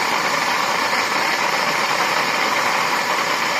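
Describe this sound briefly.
Homemade used-oil stove burner running with air forced in through its side pipe.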